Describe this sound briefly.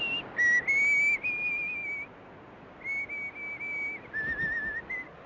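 A person whistling a tune in phrases of held and sliding notes, over a steady background hiss.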